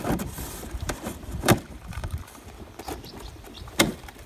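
A large cardboard box sealed with packing tape being pulled open by hand: irregular sharp knocks and crackles of the cardboard, a few louder ones, with scuffing and rustling between.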